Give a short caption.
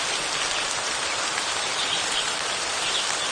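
Steady hiss of rain falling, with a few faint, brief high bird chirps scattered through it.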